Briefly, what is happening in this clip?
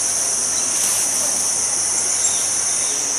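Continuous high-pitched chorus of forest insects, with short runs of bird chirps breaking in several times and one brief rising bird call.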